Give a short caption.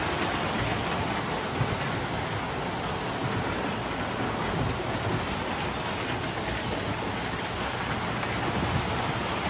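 Toy electric trains running on metal track: a steady rushing rumble of metal wheels on the rails as a steam locomotive with red passenger cars passes.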